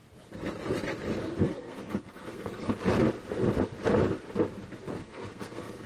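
Bedding rustling and swishing as a duvet and covers are pulled and straightened on a bed. The two loudest swishes come about three and four seconds in.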